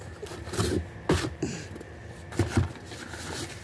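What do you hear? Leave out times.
Small cardboard boxes being handled and shifted inside a cardboard shipping box: a few sharp knocks and scrapes of cardboard on cardboard.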